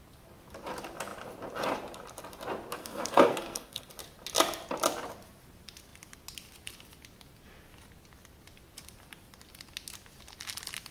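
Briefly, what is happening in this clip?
Packaging crinkling and crackling as it is handled and unwrapped, in two spells.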